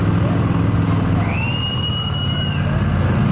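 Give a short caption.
Parade vehicles rolling past with a steady engine hum.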